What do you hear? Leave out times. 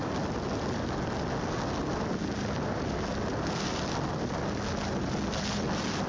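Onboard sound from a camera slung under a Carbon Cub S2 RC plane: wind rushing over the microphone, with the plane's electric motor and propeller humming steadily underneath, through the takeoff run and into flight.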